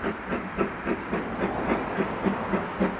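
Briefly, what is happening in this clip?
Japanese National Railways Class C11 steam tank locomotive No. 325 working toward the listener, its exhaust beating in a fast, even rhythm that grows louder as it approaches, with hissing steam.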